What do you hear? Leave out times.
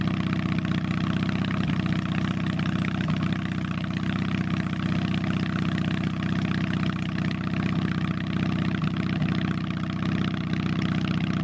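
1983 Yardman (MTD) garden tractor engine running steadily, heard through its upright open exhaust stacks while the tractor drives across grass.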